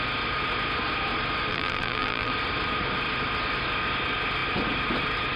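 Pole-and-line tuna boat's engine and water-spray pumps running: a loud, steady drone with a constant whine, over a hiss of water spraying from the sprinkler jets along the rail.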